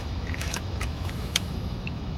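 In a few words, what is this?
clicks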